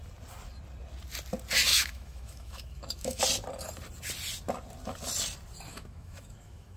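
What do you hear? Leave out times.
A hand digging and raking through dry, stony soil in a plastic tub: gritty scraping and crumbling in a series of separate strokes.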